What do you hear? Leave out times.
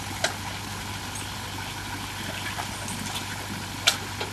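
Mahindra tractor's diesel engine running steadily while its AgriBULL backhoe bucket digs into a pile of broken bricks and stone, with repeated clatters and knocks of rubble against the bucket.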